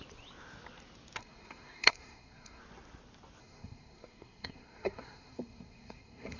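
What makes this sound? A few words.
rod bell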